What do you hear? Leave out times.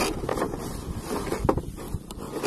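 Cardboard toy box being opened by hand.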